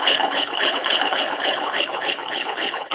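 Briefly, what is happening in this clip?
Homemade lung-powered wooden air engine running: breath pumped through its soda-bottle cylinder drives a styrofoam-ball piston and wooden crank, and the spinning crank and flywheel make a fast, rhythmic rattling clatter.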